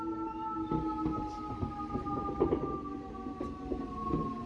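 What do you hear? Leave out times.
Siren of FDNY Rescue 5's heavy rescue truck sounding on a response.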